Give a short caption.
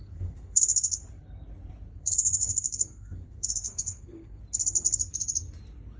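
Red-headed kemade (kemade kepala merah) singing.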